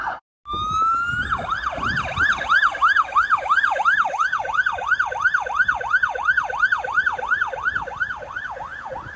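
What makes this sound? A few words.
ambulance siren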